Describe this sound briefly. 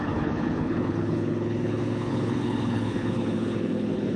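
Motorcycle engines passing one after another through a bend, revving up and down with gear changes so that the pitch rises and falls with each bike. The sound changes abruptly several times as one pass gives way to the next.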